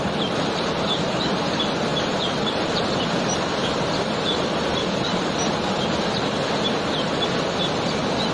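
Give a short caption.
Waterfall pouring over rocks in a steady rush, with small birds chirping over it again and again.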